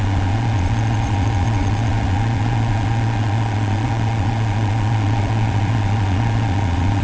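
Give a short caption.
Steady low electrical hum of a running computer, with a few single mouse clicks.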